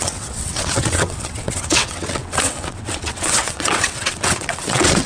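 Cardboard box being slit open with a utility knife and its cardboard packing pulled out: irregular scraping, tearing and rustling of cardboard with scattered clicks.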